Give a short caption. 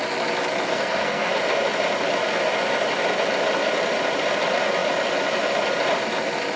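Drill press motor running steadily while a twist drill is fed slowly down into a bronze bearing bushing, cutting with light feed pressure.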